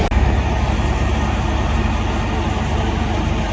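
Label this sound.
truck engine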